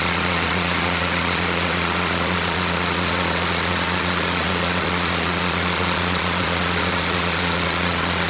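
Steady low hum over an even hiss inside a commuter train car, from the car's air conditioning and running machinery, unchanging throughout.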